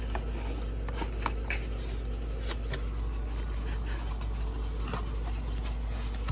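Light scrapes and clicks of a cardboard heat-bulb box being handled and opened, over a steady low machine hum.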